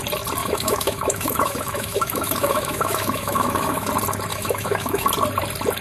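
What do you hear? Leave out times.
A stream of water from a pipe pouring steadily into a fish tub, splashing and bubbling at the surface, over a low steady hum.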